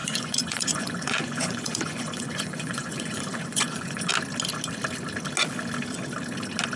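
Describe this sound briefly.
Engine coolant draining from the radiator petcock into a bucket: a faint steady trickle with irregular sharp drip ticks.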